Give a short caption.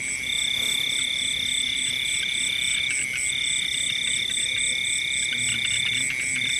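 Night chorus of frogs and insects.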